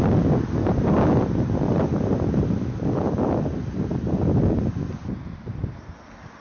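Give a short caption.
Wind buffeting the microphone in gusts, a loud low rumble over a wide river.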